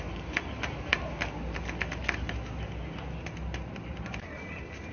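A string of light clicks and taps, about six in the first two and a half seconds, from folded paper claws on the fingertips being flexed and knocked together, over a low steady hum.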